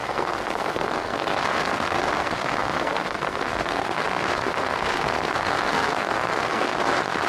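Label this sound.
rain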